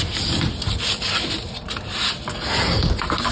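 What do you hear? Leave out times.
Folds of a paper plate being creased by rubbing a wooden creasing stick and fingers along them, in repeated irregular scratchy strokes.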